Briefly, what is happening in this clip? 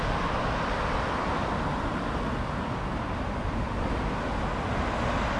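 Steady city road traffic, an even wash of passing-vehicle noise over a continuous low rumble, with no single event standing out.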